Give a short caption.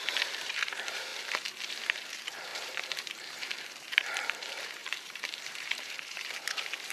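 Rocky Mountain Instinct mountain bike rolling along a dirt trail: tyres crunching and crackling over the ground, with many sharp rattling clicks throughout.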